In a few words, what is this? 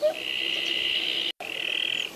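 hoopoe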